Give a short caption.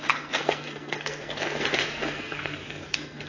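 Herb supplement packages and containers being handled: irregular small clicks, taps and rustles, with a steady low hum underneath.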